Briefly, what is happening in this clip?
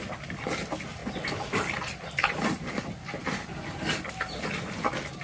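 A cow eating wet mash from a metal pan: irregular slurping and smacking noises as it feeds.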